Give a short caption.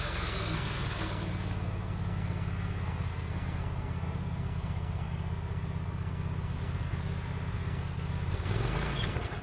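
Wood-Mizer LT15 portable band sawmill running, its engine under load as the band blade cuts through a pine cant.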